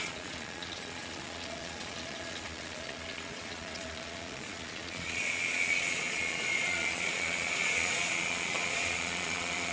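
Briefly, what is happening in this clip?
Battered fish deep-frying in hot oil in a wok, sizzling with dense crackles.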